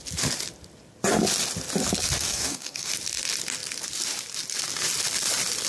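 Plastic bubble wrap crinkling and rustling as a wrapped jar is handled and lifted out of a box. It is a dense crackle that starts about a second in, after a brief rustle.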